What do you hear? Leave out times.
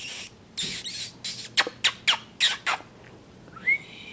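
A person making a quick series of short, sharp squeaks and clicks to catch a puppy's attention.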